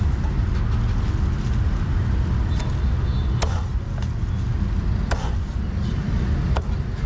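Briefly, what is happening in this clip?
Heavy meat cleaver chopping roast meat on a round wooden chopping block.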